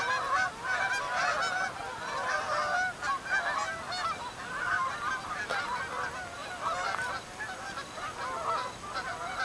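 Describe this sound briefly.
A large flock of Canada geese honking, with many calls overlapping in a continuous chorus.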